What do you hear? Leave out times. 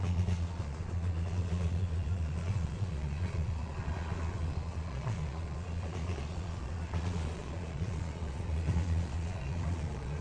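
Freight train tank cars rolling past: a steady low rumble of steel wheels on the rails, with intermittent clicking as the wheel sets cross the rail joints.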